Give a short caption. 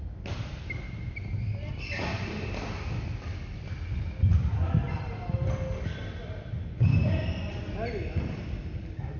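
Badminton play in a large indoor hall: sharp, irregular knocks of rackets striking shuttlecocks, mixed with thuds of players' footwork on the court.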